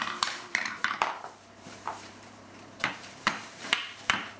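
Small wooden mallet knocking on the wooden balls of a Melissa & Doug Pound and Roll Tower, with the balls clacking down its wooden ramps: about eight sharp, uneven knocks, quicker near the end.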